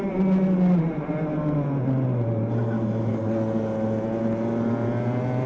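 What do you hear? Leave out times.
Onboard sound of a racing kart's two-stroke engine under racing load.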